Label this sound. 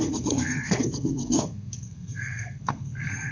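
knife cutting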